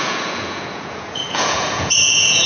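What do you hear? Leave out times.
Badminton rally: rackets striking the shuttlecock in sharp cracks, mixed with sneakers squeaking and feet thudding on a wooden court floor.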